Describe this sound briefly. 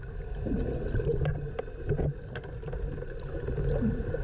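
Underwater sound picked up by a camera held below the surface while snorkeling: muffled rushing and gurgling water with a steady low drone.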